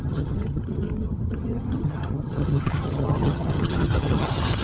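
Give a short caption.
Muffled rubbing, bumping and rustling on a phone's microphone as it is carried with its lens covered, with faint muffled voices now and then.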